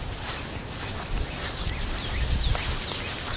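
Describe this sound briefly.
Small birds chirping in short, high whistles and quick gliding notes over an outdoor hiss.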